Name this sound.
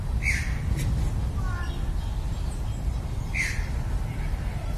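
bird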